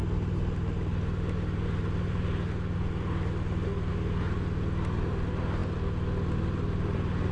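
2007 Harley-Davidson Ultra Classic's V-twin engine running at a steady highway cruise, with a constant rush of wind and road noise.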